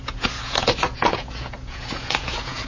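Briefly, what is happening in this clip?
Paper money and paper envelopes being handled: a few brief rustles and scrapes as banknotes are slid into a cash envelope.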